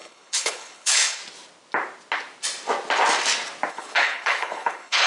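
Small steel parts clicking and knocking as a handlebar lever assembly is dismantled by hand: the clamp comes off, and its bolts and a washer are set down on the workbench. Irregular sharp knocks, the loudest about a second in.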